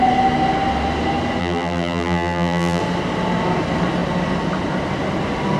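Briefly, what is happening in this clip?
Electric multiple-unit trains running.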